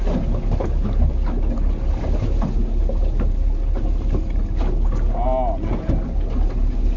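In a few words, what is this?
wind noise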